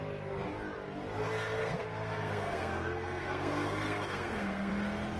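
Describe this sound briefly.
2018 Dodge Charger Scat Pack's 6.4-litre Hemi V8 with long-tube headers, heard from inside the cabin, pulling hard under acceleration, its pitch climbing and dropping back at each upshift.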